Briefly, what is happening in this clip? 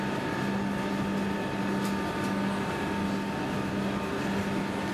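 Underground railway platform noise: the rumble and steady electric hum of a train at the platform.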